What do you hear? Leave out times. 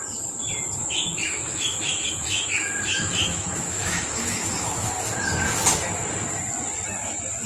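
Small birds chirping.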